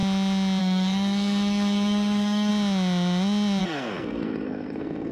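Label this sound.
chainsaw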